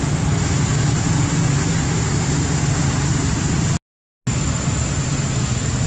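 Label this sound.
ambient noise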